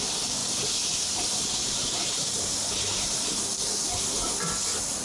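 Diced pancetta and bacon sizzling steadily in hot butter and onions in an enamelled cast iron pot, stirred with a wooden spoon.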